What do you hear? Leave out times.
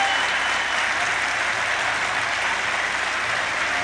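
Audience applauding steadily after a line in a political speech, slowly dying down.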